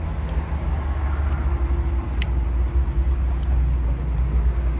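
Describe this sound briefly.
Steady low rumble of street traffic, with a few sharp ticks over it.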